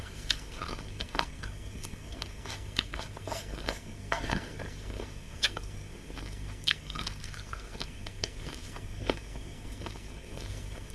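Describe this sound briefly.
Crunching and chewing of dry, uncooked basmati rice grains that have been dry-roasted and salted. Faint, irregular crunches run throughout.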